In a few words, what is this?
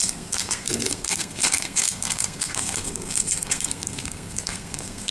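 plastic bag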